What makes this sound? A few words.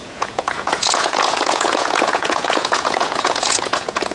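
applause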